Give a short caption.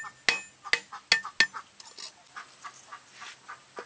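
A cleaver chopping galangal on a wooden cutting board.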